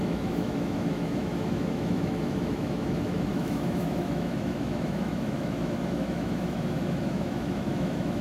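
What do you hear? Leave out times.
Steady low room hum.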